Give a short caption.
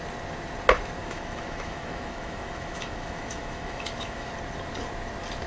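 Small ticks and clicks of eating and handling food on paper wrappers over a steady hum and hiss.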